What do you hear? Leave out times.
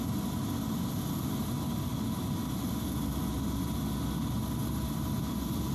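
Airbus A319 jet airliner's engines idling steadily at a standstill: a constant low rumble with a few faint steady whining tones above it.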